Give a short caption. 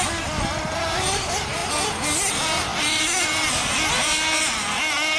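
Several nitro RC truggies' small glow-fuel engines racing, a high buzzing whine that rises and falls as the engines rev up and back off through the corners.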